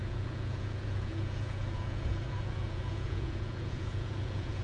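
Motorhome engine running at idle, a steady low rumble.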